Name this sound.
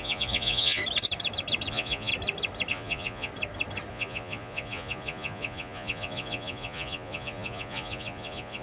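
kingfisher chick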